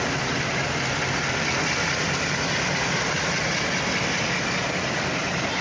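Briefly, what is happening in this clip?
WDM2 diesel locomotive's 16-cylinder ALCo engine running steadily close by, with a high thin whine over it.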